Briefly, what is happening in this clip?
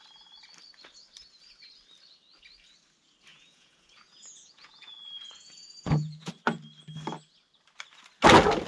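Small birds chirping faintly.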